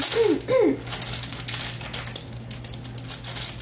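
A short throat-clearing at the start, then plastic retail packaging crinkling and rustling as it is handled for about three seconds.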